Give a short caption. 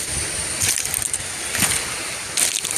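Footsteps crunching on dry leaf litter and twigs.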